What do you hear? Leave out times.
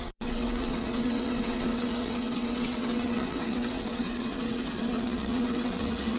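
Electric motor and gearbox of a 1:10-scale RC4WD TF2 Toyota Hilux crawler running with a steady whine as the truck drives.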